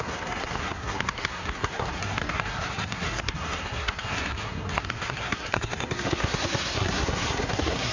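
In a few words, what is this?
firecrackers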